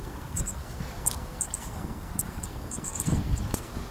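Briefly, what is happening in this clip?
Outdoor background noise.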